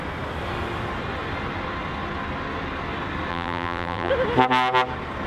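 Scania truck pulling a tank trailer, its engine running as it moves past, then a short blast of an air horn about four and a half seconds in.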